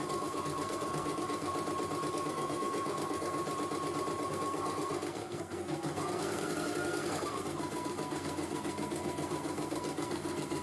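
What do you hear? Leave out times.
CNY E900 computerized embroidery machine stitching a design, the needle running in a fast, steady rhythm under a whining tone that steps up and down in pitch a few times.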